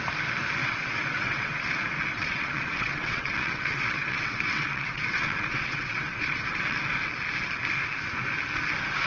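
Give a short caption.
Steady rush of wind over the microphone and tyre hum on tarmac from a road bike ridden at speed.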